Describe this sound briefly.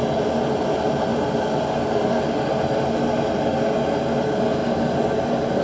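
Open flame burning steadily under an empty wok.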